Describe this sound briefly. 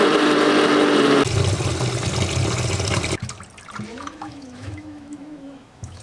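Tap water running into a steel bowl in a stainless-steel sink, in two spells.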